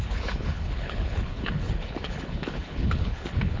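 Wind buffeting the microphone in a low, steady rumble, with the faint, regular footsteps of walkers on a tarmac road.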